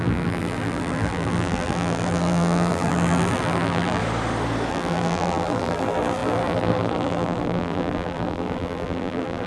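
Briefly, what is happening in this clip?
Jet aircraft engines running on the ground at an airport: a steady whine over a low hum.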